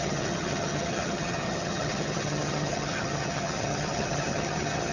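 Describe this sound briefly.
Helicopter engine and rotor heard from inside the cabin as it comes in and sets down.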